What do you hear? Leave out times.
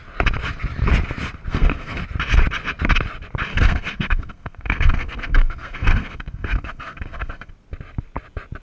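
A person breathing hard and panting while scrambling over a steep rocky slope through scrub, close to the microphone. Scuffing footsteps and brush scraping against clothing run through the breathing.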